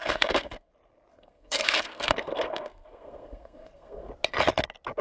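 Leaves and twigs scraping and crackling against a body-worn camera as the wearer pushes through thick brush, in three loud rustling bursts: near the start, about two seconds in, and near the end.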